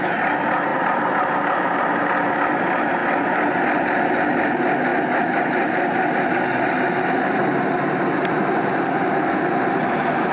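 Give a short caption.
The drain cleaner's 280 HP Cummins diesel engine running steadily while it drives the triplex high-pressure water pump, with the hiss of the water jet over it.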